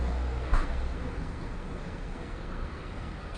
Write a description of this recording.
At the roadside, Various shops voices, Traffic Sound